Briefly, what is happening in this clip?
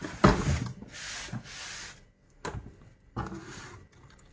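Projector packaging handled by gloved hands: foam sheet and plastic wrap rustling and crinkling, with cardboard box flaps moved and a few sharp knocks.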